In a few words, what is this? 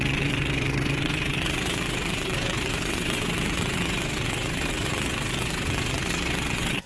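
boat engine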